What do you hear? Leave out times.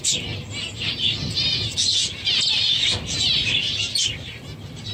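A flock of small aviary birds chirping together in a dense, continuous chatter.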